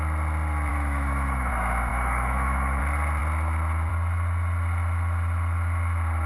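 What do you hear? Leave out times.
Motor and propeller of a small aircraft flying low, heard from its onboard camera with wind rushing over the microphone. The motor runs steadily and its pitch dips and comes back a few times as the throttle changes.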